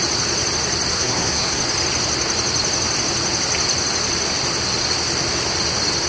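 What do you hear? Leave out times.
A steady chorus of night-singing insects, a high-pitched trilling that never breaks, over a faint hiss.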